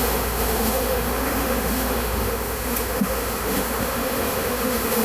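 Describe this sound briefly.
Steady buzzing hum of a honeybee colony in an opened hive, the bees stirred up by the inspection.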